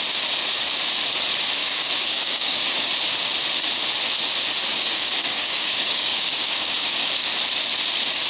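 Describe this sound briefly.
Steady rushing of river water pouring over a low dam spillway and through shallow riffles.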